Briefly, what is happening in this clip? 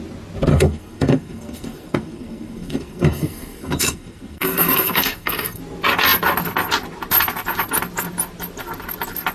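The steel chain and metal parts of a small bear trap clinking and jingling as they are handled: scattered small clicks and clusters of metallic rattling with short pauses between.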